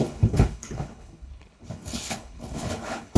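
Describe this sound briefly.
A package being handled and opened by hand: irregular rustling and knocks.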